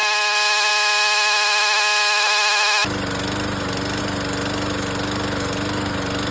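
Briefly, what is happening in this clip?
Single-cylinder Briggs & Stratton lawn mower engine, its crankcase filled with vegetable cooking oil instead of motor oil, being started: a few cranking strokes.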